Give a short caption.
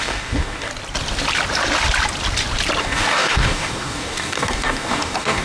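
Wind gusting on the microphone in low rumbles, with sharp clicks and light rattles from a carbon fishing pole and tackle being handled.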